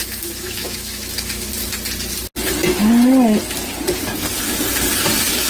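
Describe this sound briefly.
Steak frying in a cast-iron skillet.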